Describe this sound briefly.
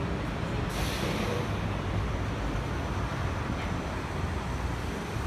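Busy street traffic: a steady low rumble of buses and cars right beside the pavement.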